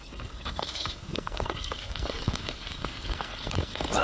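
Mountain bike rolling over a rough dirt trail: irregular crunching, clicking and knocking from the tyres and bike, growing louder. A brief falling-pitched cry comes near the end.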